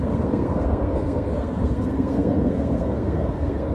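Jet aircraft flying past: a steady low rumble with no rise or fall.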